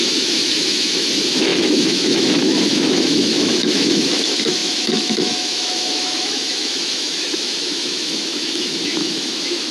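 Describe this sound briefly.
Outdoor ambience of indistinct, murmured voices over a steady hiss.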